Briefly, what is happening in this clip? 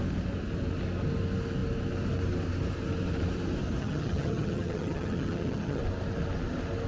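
Steady hum of city street traffic: a constant engine drone with a steady low tone over an even noise.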